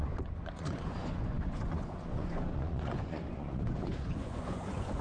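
Wind buffeting the microphone over open water, with the steady low hum of a passing outboard motorboat underneath that fades near the end. A click or two of rod handling.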